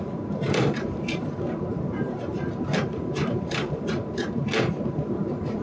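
Scattered small clicks and ticks of a screwdriver and screws being worked out of a metal PC case, with one louder click about a second in.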